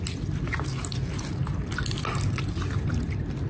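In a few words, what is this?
slime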